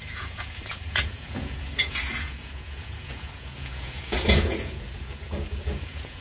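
Metal spoon and spatula clinking against a plate and a black wok: a few scattered clinks, with a louder knock about four and a half seconds in.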